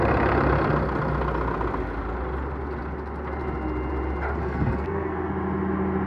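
Heavy diesel engine running at a steady speed. Its sound changes abruptly about five seconds in.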